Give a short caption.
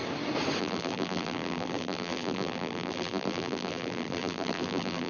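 A freight train hauled by a JR Freight EF66 electric locomotive passes close by. The sound grows as the locomotive approaches and goes past.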